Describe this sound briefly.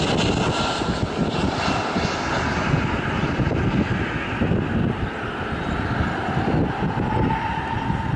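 Airbus A320 jet engines on final approach.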